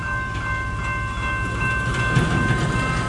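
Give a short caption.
Diesel freight locomotive approaching with a low, steady engine rumble.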